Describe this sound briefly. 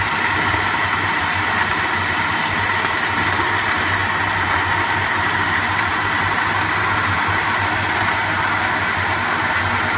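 Chicken, potatoes, carrots and onion frying in a wok with a steady sizzle.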